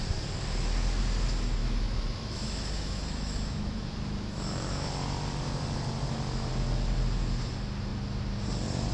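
Low wind rumble on a handheld phone's microphone over a steady hiss of outdoor street noise; the rumble swells twice.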